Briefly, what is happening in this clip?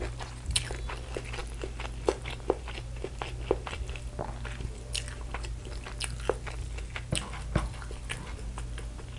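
Close-miked eating of Indo-Chinese takeaway food (noodles, chilli chicken, momos): steady wet chewing with bites and crunches and a dense run of small mouth clicks.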